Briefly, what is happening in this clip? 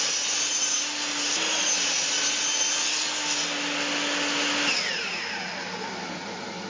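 Table saw running with its blade tilted to 7 degrees while wooden square stock is fed through it and cut at an angle.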